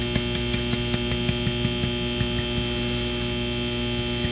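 Steady electrical mains hum, with faint quick taps of a brush stippling texture onto a decoy body, about four a second, stopping about halfway through.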